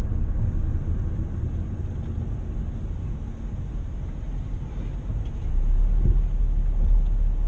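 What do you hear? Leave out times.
Car driving slowly, heard from inside the cabin.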